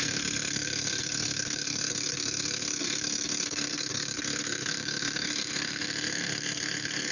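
A steady mechanical hum with a high hiss, holding the same few pitches without change.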